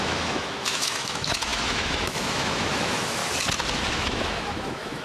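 Aerial firework shells bursting: several sharp bangs over a steady crackle.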